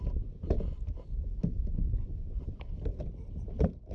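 Wind rumbling on the microphone, with scattered knocks and rattles as a fishing rod is tugged against a kayak rod holder that keeps it stuck. The sharpest knock comes about three and a half seconds in.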